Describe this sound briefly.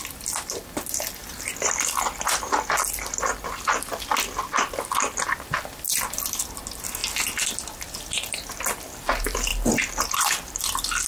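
Close-miked eating sounds: a person biting and chewing, with many wet mouth clicks and smacks following each other irregularly.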